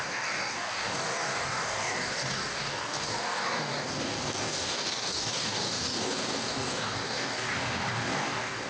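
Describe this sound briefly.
Small O-gauge model train units running on three-rail track: a steady whirring, rolling noise of wheels and small electric motors that swells and fades as they pass.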